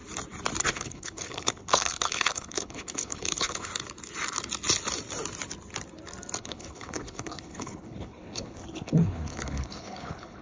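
The wrapper of a baseball card pack crinkling and tearing as it is pulled open by hand: dense crackling for the first half, thinning out after that. A soft thump comes about eight and a half seconds in.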